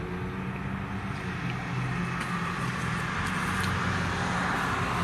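Steady low rumble of road traffic and engine noise, heard from inside a parked car beside a busy road.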